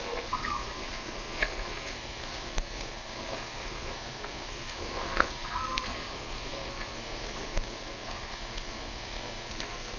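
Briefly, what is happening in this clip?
Night ambience at a waterhole: a steady hiss with scattered short clicks and a few brief chirps.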